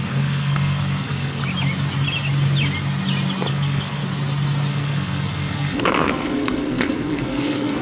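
A steady low hum, with faint bird chirps above it, for about six seconds. Then the background changes abruptly to a quieter room tone with a few sharp clicks.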